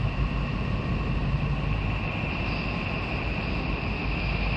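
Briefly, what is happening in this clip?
Electric drive motors of a home-built Apollo sextant replica running as the mount slews.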